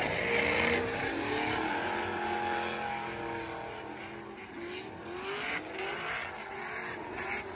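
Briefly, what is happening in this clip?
Car engines revving hard again and again, their pitch rising and falling repeatedly, over a steady noisy haze.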